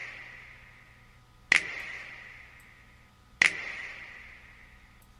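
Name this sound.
snap sample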